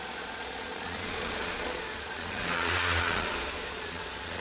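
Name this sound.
car engine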